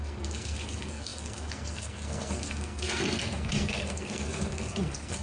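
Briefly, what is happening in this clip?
Kitchen faucet running into a stainless steel sink, the stream splashing over hands being washed under it.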